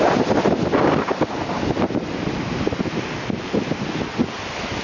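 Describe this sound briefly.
Wind buffeting the microphone over the steady wash of the sea below the cliffs.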